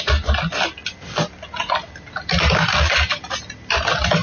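Typing on a computer keyboard: an uneven run of key clicks, with quicker flurries about halfway through and again near the end.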